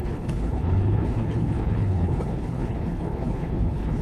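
Car engine and road noise heard from inside the cabin while driving in city traffic: a steady low rumble.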